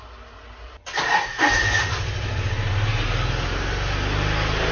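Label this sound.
car engine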